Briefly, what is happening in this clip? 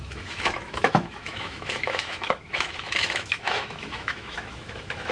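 Close-miked chewing of a Colombian hot dog topped with potato chips: irregular crunches and wet mouth clicks.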